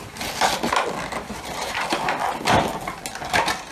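A cardboard toy box with a plastic window being pulled open by hand: rustling with a few sharp tearing and knocking sounds, the loudest about three quarters of the way through.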